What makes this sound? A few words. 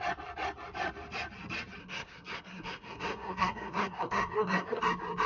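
hand tool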